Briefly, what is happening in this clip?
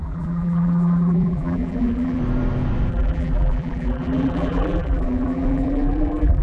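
BMW M235i's turbocharged inline-six accelerating hard, heard from inside the cabin.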